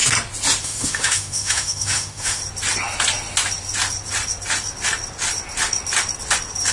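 Pepper grinder being twisted over a bowl, a run of short gritty crunching clicks about three a second, after one sharp click right at the start.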